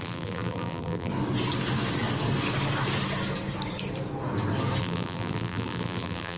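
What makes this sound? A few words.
simmering sauce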